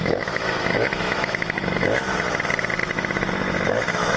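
A Peugeot moped's 70cc Metrakit two-stroke engine running just after starting, a check run to make sure the freshly set-up engine is healthy. Its revs rise and fall about every two seconds.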